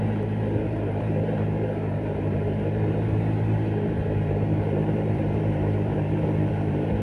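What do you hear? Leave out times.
Yamaha Vega motorcycle's single-cylinder four-stroke engine running under load, pulling uphill with a heavy load of paper aboard, its note holding steady with small rises and falls in pitch.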